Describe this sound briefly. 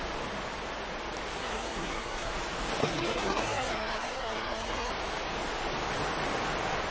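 Ocean surf.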